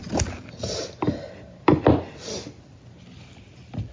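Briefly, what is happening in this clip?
Plaster cloth being handled and torn: irregular bursts of rustling and tearing with a few sharper cracks, busiest in the first two-thirds.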